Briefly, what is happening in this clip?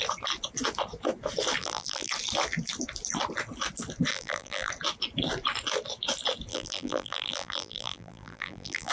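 Close-miked eating of butter chicken and rice with the hands: biting and chewing, heard as many short, quick mouth clicks and crackles.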